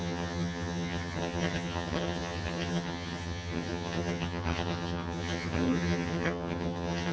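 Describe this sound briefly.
Mountain bike ridden fast along a dirt singletrack: wind rumbling on the camera microphone over the sound of tyres rolling on dirt, with frequent knocks and rattles as the bike goes over bumps.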